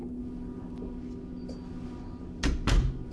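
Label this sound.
knock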